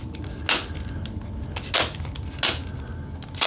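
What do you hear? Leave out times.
Spring-loaded bit mechanism of a Retractabit switchblade-style screwdriver snapping as the slide switch shoots the bit out and pulls it back.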